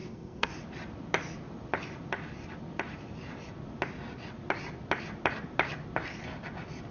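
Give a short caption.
Chalk writing on a blackboard: a string of short, sharp taps and scrapes at an uneven pace as the chalk strikes and drags across the board.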